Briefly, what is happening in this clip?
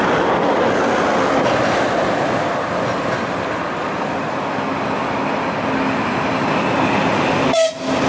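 EPL2T electric multiple unit rolling in with a rumble of running noise.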